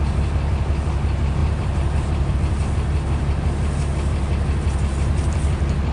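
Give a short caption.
Large engine idling steadily, a loud, even low rumble.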